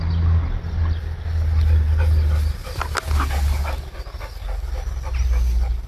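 A dog panting, with one sharp click about three seconds in.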